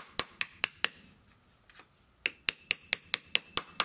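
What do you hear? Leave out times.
Hammer tapping a flat punch held against the clutch hub nut inside a Yamaha XT600 clutch basket.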